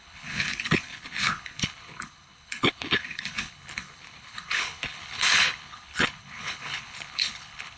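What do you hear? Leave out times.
Small handling clicks and paper rustles as P120 sandpaper is wrapped around a small dowel sanding drum.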